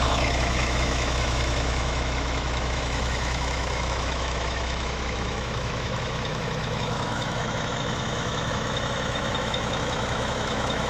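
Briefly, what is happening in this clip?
Scania R450 truck's 13-litre inline-six diesel engine idling steadily.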